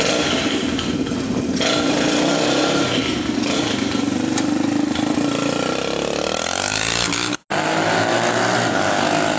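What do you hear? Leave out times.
A pocket quad's 125 cc Monkey-type four-stroke single-cylinder engine runs steadily at idle.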